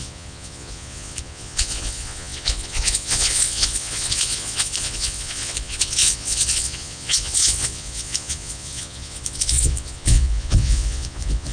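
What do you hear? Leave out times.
Gloved hands handling wristwatches, one on a steel link bracelet.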